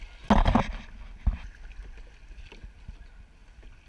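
Sea water splashing and lapping around a plastic sit-on-top kayak, with a loud sudden burst about half a second in and a low thump about one and a half seconds in.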